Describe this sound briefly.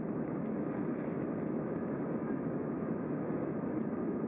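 Steady cabin noise of an Airbus A320 climbing after takeoff, heard inside the cabin by a window over the wing: a deep, even rush of engine noise and airflow at climb power, with faint steady whining tones above it.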